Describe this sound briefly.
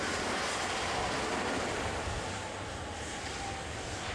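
Boeing 737-800's CFM56-7B turbofan engines landing. The jet noise grows as the airliner comes in, with a high whine falling in pitch shortly before touchdown.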